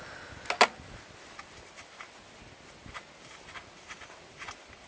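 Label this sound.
pull starter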